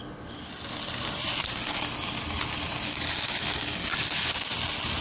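Beef rib-finger meat sizzling on a wire grill over charcoal, its fat spattering with a steady hiss and a few sharp crackles. The sizzle swells up about half a second in.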